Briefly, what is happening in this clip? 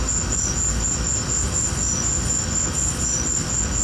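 Crickets chirping: one continuous, very fast high trill.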